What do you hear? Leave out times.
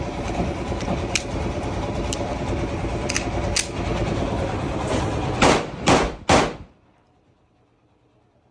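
Semi-automatic 1911-style pistol being test-fired.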